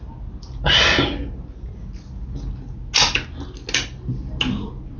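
Close-miked eating sounds: a short breathy puff about a second in, then a few sharp wet lip smacks and mouth clicks while chewing fufu with ogbono soup. The loudest smack comes a little past three seconds, with two more following about a second apart.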